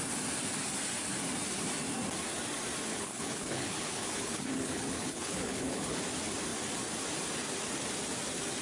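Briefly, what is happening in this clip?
Industrial apple washing machine running: air bubbles churning the water in the soaking tank and spray nozzles showering the fruit, over a steady low machine rumble.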